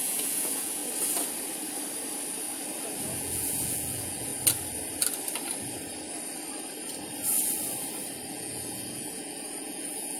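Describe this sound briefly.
Noodles sizzling in a hot wok, a steady hiss, with the metal ladle and spatula clanking and scraping against the wok now and then.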